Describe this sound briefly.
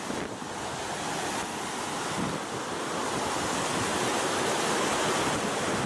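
Rushing water of a swollen, muddy river running over rocks, growing steadily louder.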